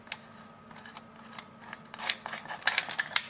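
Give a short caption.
Gloved hand fitting a part-worn grinding disc and its clamping nut onto an angle grinder's spindle, with irregular small clicks and scrapes of metal.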